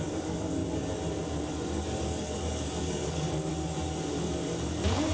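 Loud, low, steady machine-like rumbling drone from the dance performance's soundtrack. About five seconds in, a hiss comes back in over it and a short rising tone sounds.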